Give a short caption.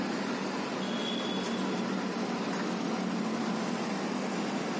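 Steady rumble of city road traffic.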